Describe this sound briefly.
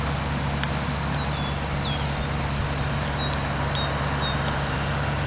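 A steady low engine drone that holds the same pitch throughout, with birds chirping here and there.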